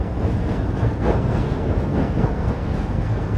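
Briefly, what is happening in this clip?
Tatra K2YU articulated tram running along the track, heard from inside the passenger saloon.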